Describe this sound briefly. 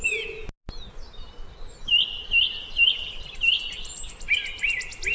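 Wild birds chirping in repeated phrases of quick notes, with a higher buzzy trill and a lower wavering call underneath.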